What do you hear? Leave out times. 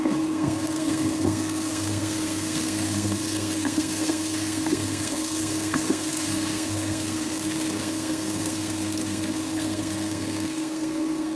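Chopped onion, bay leaves and dried red chilies sizzling in hot oil in an aluminium karai, over the steady hum of an induction cooktop.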